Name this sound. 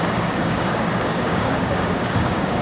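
table tennis ball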